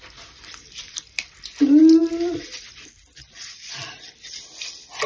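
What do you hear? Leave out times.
Water in a filled sink sloshing and splashing softly as a hand squeezes and swishes a bath bomb.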